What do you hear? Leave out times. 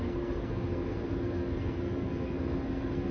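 Steady drone of a ship's engine-room machinery, an even mechanical hum with a couple of constant tones that does not change.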